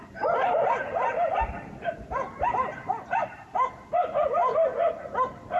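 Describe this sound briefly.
Dog barking over and over in long runs of quick barks.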